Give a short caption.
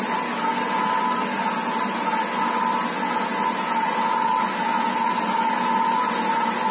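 Automatic tank-welding machine running a continuous round seam weld: a steady hiss of the welding arc with a constant whine.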